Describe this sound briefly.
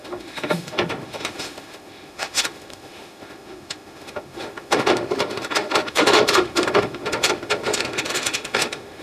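Griffin aluminium radiator being worked down into a car's core support.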